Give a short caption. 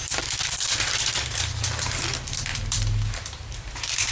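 Clear plastic film on a diamond-painting canvas crinkling and crackling as the canvas is handled.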